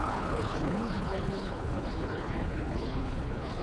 Berlin: Vermessungspunkt Maybachufer / Bürknerstraße - Klangvermessung Kreuzkölln ::: 10.06.2011 ::: 18:31
Berlin, Germany